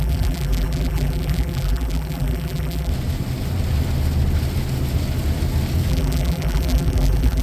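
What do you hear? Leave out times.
Steady low drone of a heavy truck's diesel engine and tyres on a wet road, heard from inside the cab while cruising.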